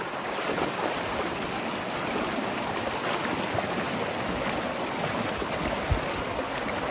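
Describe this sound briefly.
Water rushing steadily through a breach torn in a beaver dam, the pent-up pond draining through the gap, with a few low thumps.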